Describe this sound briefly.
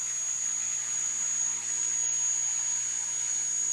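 Radio-controlled helicopter hovering low: a steady high-pitched whine over the low hum of the rotor blades.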